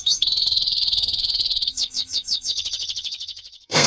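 A songbird singing a high phrase: a few quick swooping notes, then a long, fast, even trill. The phrase repeats about two seconds in and fades out near the end.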